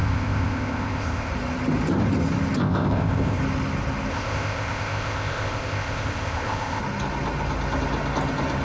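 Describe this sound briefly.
Heavy truck engine running steadily at low revs.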